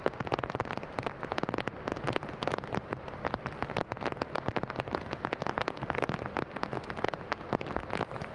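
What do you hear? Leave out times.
Rain falling, its drops landing close to the microphone as a dense, irregular run of sharp clicks.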